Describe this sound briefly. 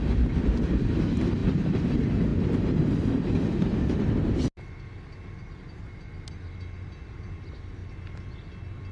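Freight train of tank cars and boxcars rolling past close by at steady speed, a loud, steady noise of wheels on rail.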